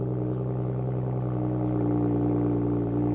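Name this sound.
car engine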